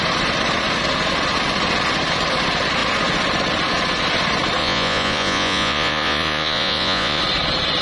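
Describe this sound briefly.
Homemade engine-driven circular saw bench ripping a teak log lengthwise: the large blade cutting through the wood over the steady running of its engine.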